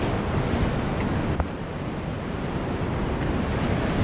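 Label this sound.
river rapids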